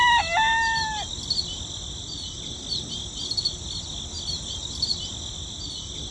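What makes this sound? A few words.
rooster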